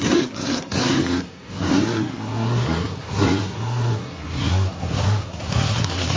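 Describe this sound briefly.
Supercharged 540 cubic-inch big-block V8 of a mud truck revving hard in repeated bursts, its pitch sweeping up and down with sudden throttle cuts.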